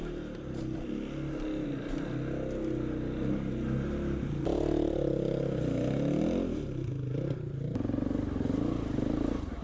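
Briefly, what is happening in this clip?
Dual-sport motorcycle engines revving up and down in repeated bursts of throttle while climbing a steep rocky trail, with loose rock clattering and scraping under the tyres.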